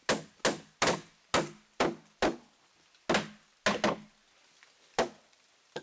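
A mallet knocking on timber-frame beams, about fourteen sharp knocks at an uneven pace with a short pause about two-thirds of the way through. The blows tap the joints down a little at a time all round to seat them.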